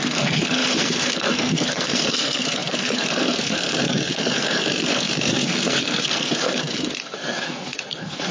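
YT Jeffsy mountain bike rolling fast down a dirt singletrack: knobby tyres on dirt and roots, with the chain and frame rattling and knocking over bumps. The noise drops about six and a half seconds in, leaving a few scattered clicks.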